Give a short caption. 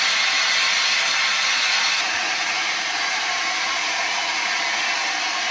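LNER A4 Pacific steam locomotive Sir Nigel Gresley standing with steam escaping, a loud steady hiss.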